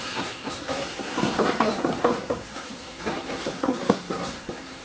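Light, irregular taps and scrapes of a painting brush working oil paint, mostly in the middle of the stretch.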